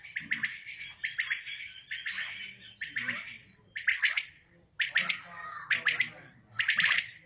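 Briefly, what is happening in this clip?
Several caged common quails calling over and over.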